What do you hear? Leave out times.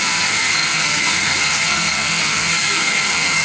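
CNC 1610 mini laser engraver running a job with its 500mW laser module. There is a steady hiss with a faint high whine, and low motor tones come and go as the stepper motors move the laser along the design.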